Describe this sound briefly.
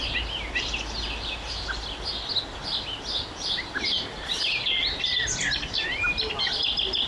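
Small songbirds chirping and twittering to each other: a dense, continuous run of short, high calls and trills.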